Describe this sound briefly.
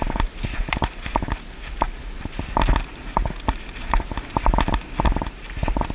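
Hurried footsteps through a thick layer of dry fallen leaves.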